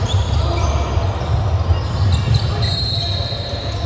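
Basketball being dribbled on a hardwood gym floor, with players' and spectators' voices echoing in a large hall. Near the end a high steady tone sounds for about a second and a half.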